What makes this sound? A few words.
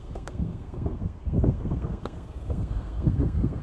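wind noise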